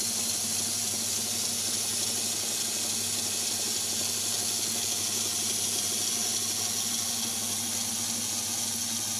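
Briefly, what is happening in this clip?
Myford ML7 lathe running with its spindle at about 720 rpm while turning a bar: a steady machine hum and whine.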